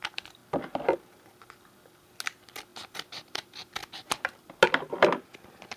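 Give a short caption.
Glossy foil wrapper of a trading-card booster pack crinkling and tearing in irregular bursts as it is worked open by hand.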